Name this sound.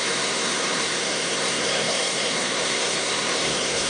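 power tool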